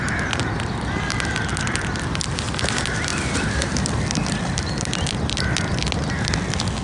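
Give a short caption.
Swedish candle log fire crackling, with irregular sharp pops, a few of them much louder than the rest. Birds call faintly in the background.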